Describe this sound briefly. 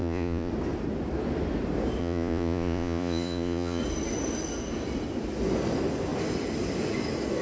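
New York City Subway train running along the track, a loud steady rumble with short high-pitched wheel squeals coming and going.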